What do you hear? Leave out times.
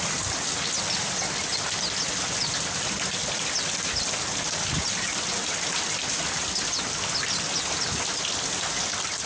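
Steady rain falling, a dense hiss of drops on surfaces.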